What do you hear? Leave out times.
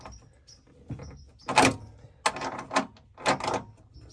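Ratchet and half-inch socket tightening the nut on a 5/16 bolt that holds a chassis ground-wire lug to the van's sheet-metal body.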